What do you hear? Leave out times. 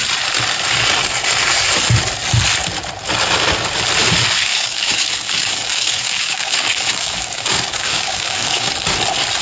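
Continuous crinkling and rustling as something is handled, full of small crackles, with a few dull low bumps.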